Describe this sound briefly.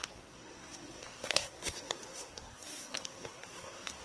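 A paperback comic book being handled close to a phone's microphone.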